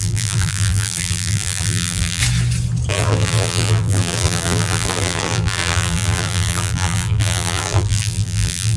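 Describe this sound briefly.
Paper wrapper being torn and worked off a drinking straw.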